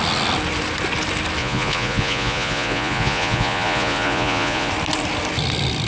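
Steady wind rush on the microphone and tyre noise from a road bike riding along, with a couple of faint sharp clicks.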